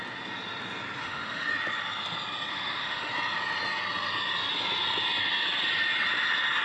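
O-scale MTH DD1 electric locomotive model running past close by: a steady high whine from its motors and electric-locomotive sound system over the rumble of wheels on track. It grows louder about one and a half seconds in and is loudest as the locomotives go by near the end.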